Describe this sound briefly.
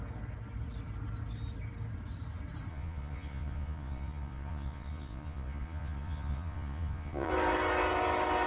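Union Pacific freight locomotive's air horn, a chord of several notes, sounding three long blasts.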